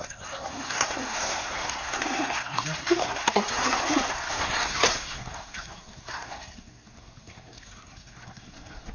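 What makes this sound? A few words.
wading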